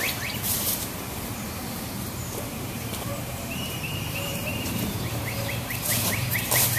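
Songbirds singing in spring woodland, faint: a quick run of short, repeated slurred notes at the start and again past the middle, with a few brief higher notes between.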